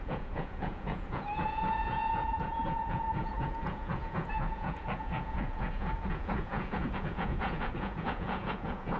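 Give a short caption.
Steam locomotive working a passenger train, its exhaust beating in a rapid, steady chuff.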